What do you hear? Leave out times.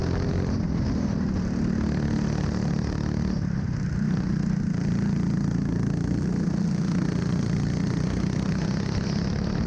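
Onboard sound of a racing kart's Honda engine running hard through a lap, its pitch rising and falling with throttle through the corners, over wind and road noise.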